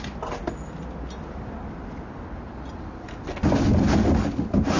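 A large cardboard shipping box scraping and rustling loudly as it is lifted off a pit bike's steel crate, starting about three seconds in after a few light clicks.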